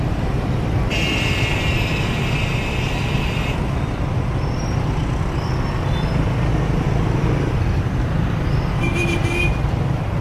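Dense city road traffic with a steady rumble of engines and tyres. A vehicle horn sounds for about two and a half seconds near the start, and a shorter horn beep comes near the end.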